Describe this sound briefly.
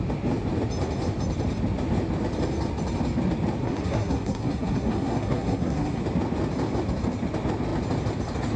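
Electric commuter trains. First a train moves alongside the platform close by.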